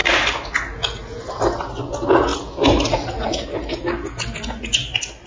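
Close-up eating sounds: chewing and mouth smacks of people eating mutton biryani by hand, with many small clicks.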